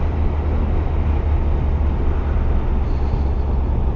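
Motorcycle riding at a steady speed: a continuous low rumble of engine and wind noise with no change in pace.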